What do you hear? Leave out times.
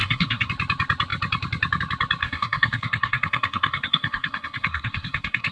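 An engine running steadily with a fast, even chug, driving the tubewell pump that is sending water through the hose.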